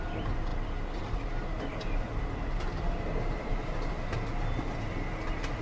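Steady rumbling vehicle noise with scattered clicks and rattles, which breaks off suddenly at the end.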